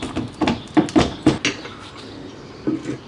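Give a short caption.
Small engine parts clinking and tapping as they are handled on a workbench.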